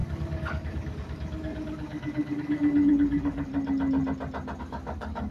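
LG top-load washing machine running: a motor hum with an even pulsing rhythm, and a whine that slowly falls in pitch about halfway through.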